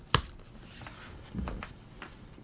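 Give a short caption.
Scattered handling noises at a desk: clicks, knocks and light scraping.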